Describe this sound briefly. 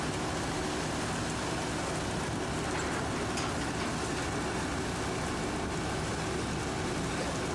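Steady drone of a fishing trawler's engines and deck machinery.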